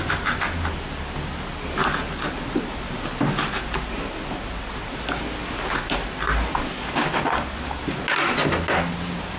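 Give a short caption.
Plastic cookie cutter pressed through soft dough onto a wooden tabletop: irregular clusters of short taps, clicks and scrapes as each shape is cut and the cutter is lifted.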